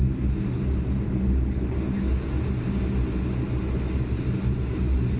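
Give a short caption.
Bombardier Dash 8 Q400's Pratt & Whitney PW150A turboprops heard from inside the cabin while the aircraft taxis: a loud, steady low drone with several held tones.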